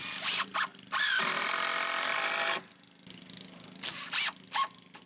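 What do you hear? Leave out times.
Cordless drill driving screws into a wooden brace, run in several bursts with short pauses between them.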